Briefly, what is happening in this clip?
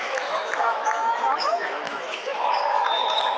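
Basketball dribbled and bouncing on a wooden court, with many sharp bounces, short squeaks from sneakers, and shouting voices ringing in a large indoor hall.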